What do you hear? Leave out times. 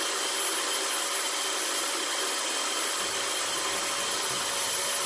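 Dyson DC18 Slim upright vacuum cleaner running steadily with an even rush of air and a high motor whine.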